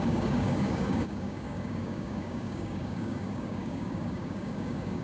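Steady mechanical rumble and hiss with no clear pitch, which drops suddenly to a lower steady level about a second in.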